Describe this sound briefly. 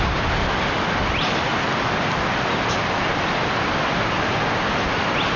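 River water rushing steadily, with four short, upward-sweeping bird chirps over it.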